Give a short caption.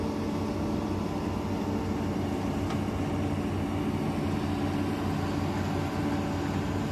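Hitachi Zaxis 210F amphibious excavator's diesel engine running steadily while the machine works, with an occasional knock.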